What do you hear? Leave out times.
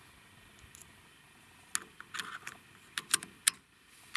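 Sharp metallic clicks and light rattles as a Daystate Delta Wolf air rifle and its .177 rotary pellet magazines are handled and loaded.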